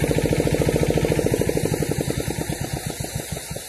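Piston air compressor running with a fast, even chugging, then switching off about two seconds in and slowing to a stop over the next two seconds.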